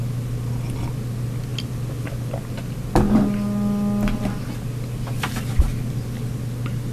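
Graphite pencil hatching on paper on an easel: faint scratching strokes and ticks over a steady low hum. About three seconds in there is a sharp knock followed by a brief steady tone, and near six seconds a short low thump.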